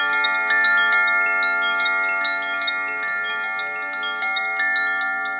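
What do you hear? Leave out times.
Wind chimes ringing: many metallic notes struck irregularly and overlapping as they ring on.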